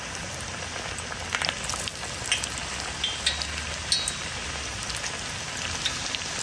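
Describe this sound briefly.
Samosas deep-frying in hot oil in a wide metal pan: a steady sizzle with scattered crackles and clicks.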